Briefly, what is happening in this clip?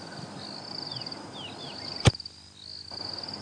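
Insects chirping in a steady, fast-pulsing high chorus.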